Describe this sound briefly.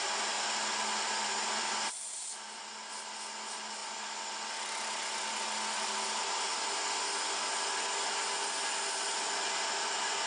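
Wells Index CNC milling machine's spindle running an end mill through wood under program control, a steady whine and hiss.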